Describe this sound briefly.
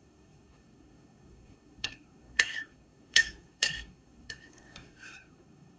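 Metal spoon clinking and scraping against a ceramic bowl.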